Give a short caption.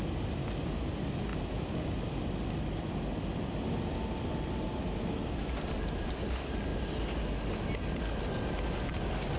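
Loud, steady rumble inside the cabin of an Airbus A320 rolling along the runway just after landing: engine and wheel noise as the jet slows down.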